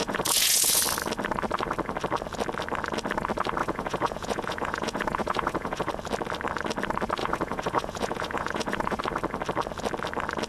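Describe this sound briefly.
Water boiling in a pot, a steady bubbling.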